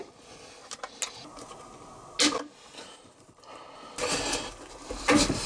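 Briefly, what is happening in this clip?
Scattered handling noises of small parts and hand tools: a few short clicks and knocks.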